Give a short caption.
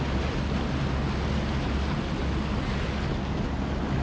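Bass boat's outboard motor running at a steady cruising speed, a continuous low hum, with wind rushing over the microphone and water hissing past the hull.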